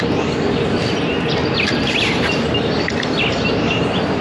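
Small birds chirping now and then over a steady outdoor background hiss, with a few faint sharp clicks.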